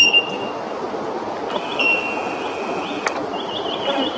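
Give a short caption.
Red wattlebird calling: about six loud, sharp, harsh calls spaced irregularly.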